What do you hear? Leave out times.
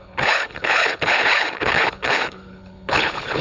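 A 1/16-scale RC car driving, heard from on board: its motor and drivetrain whine rises and falls in pitch with speed, over a dense rattle of tyres and chassis on grass and pavement.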